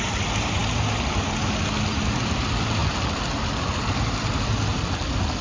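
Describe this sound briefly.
Steady outdoor street ambience: an even wash of noise over a low rumble, with no distinct events standing out.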